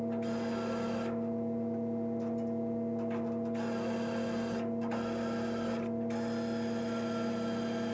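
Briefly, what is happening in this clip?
Cordless drill drilling into the steel inner door panel of a 1941 Chevy truck.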